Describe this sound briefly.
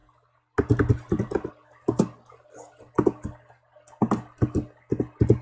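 Typing on a computer keyboard: several bursts of quick keystrokes separated by short pauses.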